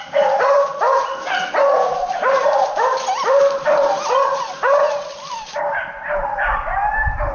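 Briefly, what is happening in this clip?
A pack of rabbit-hunting dogs baying on the track of a swamp rabbit.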